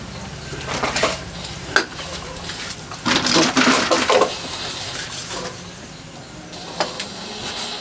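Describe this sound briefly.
Kitchen knife slicing raw pork on a wooden chopping board: irregular taps and clicks of the blade meeting the board.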